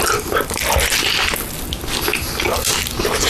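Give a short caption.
Close-up sounds of a person biting into and chewing a messy breakfast burger on an everything bagel: a run of irregular clicks and crackles from the mouth and the food.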